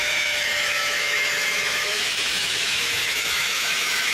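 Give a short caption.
Angle grinder cutting metal on a motorcycle engine, a steady high motor whine under the grinding.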